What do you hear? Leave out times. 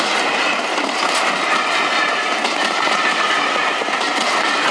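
A Class 33 diesel locomotive approaches and runs past close by with its engine working.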